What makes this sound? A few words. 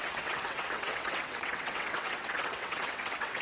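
applause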